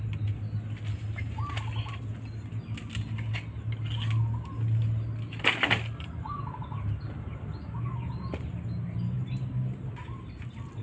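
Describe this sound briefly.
Bamboo being hacked with a bolo.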